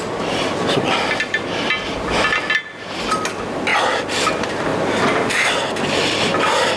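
Gym weight plates clanking: a series of sharp metal knocks, several ringing briefly, over steady background noise.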